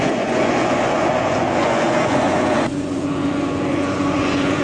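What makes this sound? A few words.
truck engine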